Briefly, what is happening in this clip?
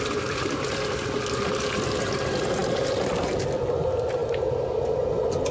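Water splashing and trickling as the Burro robot cart's wheels run through standing water and wet mud in a flooded vineyard row.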